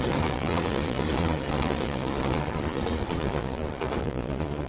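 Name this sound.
train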